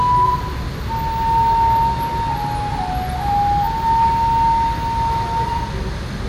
Yilan Station, Yilan City - In the square
In the square, in front of the station, Very hot weather, Traffic Sound